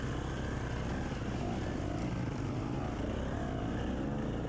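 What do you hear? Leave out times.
Enduro dirt bike engine running under load close to the microphone, the pitch wavering with the throttle as the bike climbs a rough trail.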